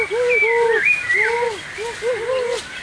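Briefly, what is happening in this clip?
Birds calling: a rapid run of short, arched notes.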